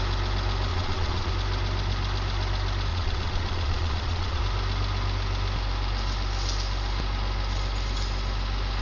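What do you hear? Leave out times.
Farmall 656 tractor engine idling steadily, with a few brief high-pitched clinks now and then.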